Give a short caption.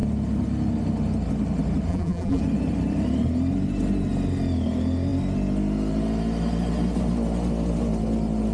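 Motorcycle engine running under way, heard from on the bike, its revs rising and dipping several times over a steady low rumble of road and wind noise.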